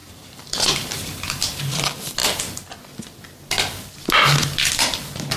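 Trading cards and hard plastic card holders being handled on a table: soft crinkly rustling of plastic with a few light clicks and taps.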